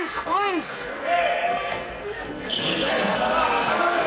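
A handball bounced on a sports-hall floor, mixed with the squeak of players' shoes and shouted calls, all echoing in the hall.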